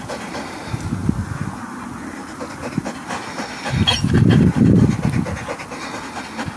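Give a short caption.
A lurcher panting hard with its head down a burrow entrance.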